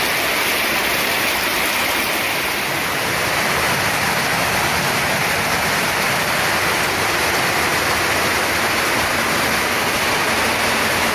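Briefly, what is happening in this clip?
Heavy rain pouring steadily onto wet ground and foliage, a dense continuous hiss.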